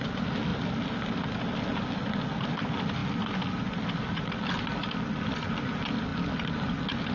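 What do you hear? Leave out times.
Model railway goods wagons rolling past over the track.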